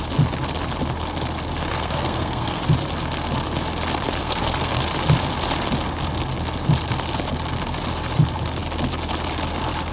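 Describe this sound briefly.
Heavy rain drumming on a car's roof and windshield, heard from inside the cabin over a car engine's low steady hum.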